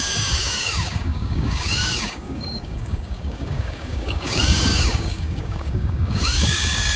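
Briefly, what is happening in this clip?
Electric deep-drop fishing reel winding in line in four bursts, the motor whine rising in pitch as it spins up and falling as it stops each time.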